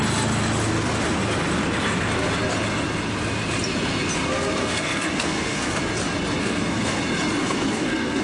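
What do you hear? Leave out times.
Passenger carriages of a steam-hauled train rolling past close by, a steady rumble with wheel clicks.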